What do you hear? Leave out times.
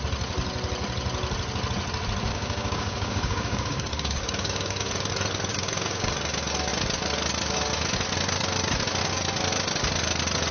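Small engine running steadily with a fast, even knocking beat.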